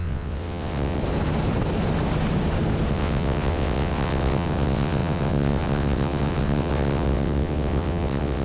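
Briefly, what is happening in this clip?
Motorcycle riding at road speed: a steady engine hum under loud wind rushing over the microphone.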